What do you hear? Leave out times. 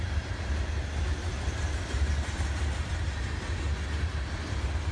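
Freight cars of a long mixed freight train rolling past close by: a steady, loud low rumble of steel wheels on the rails.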